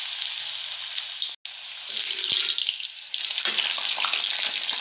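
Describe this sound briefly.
Semolina fritters deep-frying in hot oil in a metal kadhai.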